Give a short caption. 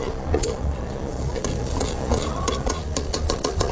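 Metal ladle scraping and tapping repeatedly against a stainless steel bowl as minced garlic is scraped out into a small pot of hot oil.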